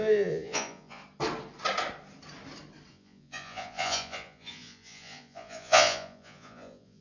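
Metal pots and dishes clattering as they are handled at a kitchen counter: a handful of separate clanks and knocks with a short metallic ring, the loudest about five and a half seconds in.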